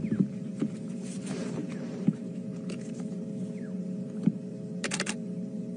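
A steady low hum with a few steady tones, broken by scattered sharp clicks, including a quick run of clicks about four and a half seconds in.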